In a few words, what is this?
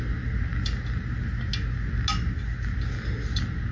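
screwdriver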